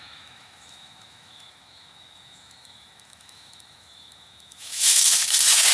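A faint, steady, high insect trill, like crickets. About five seconds in, loud crunching of footsteps through dry fallen leaves starts.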